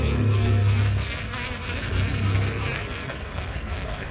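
A flying insect buzzing: a low buzz, loudest in the first second and swelling again briefly about two seconds in.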